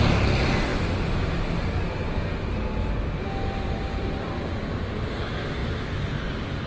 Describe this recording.
At the convenience store entrance, Traffic sound, Late night street, The plane flew through, Binaural recordings, Sony PCM D100+ Soundman OKM II